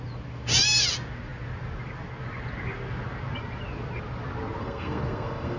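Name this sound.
catbird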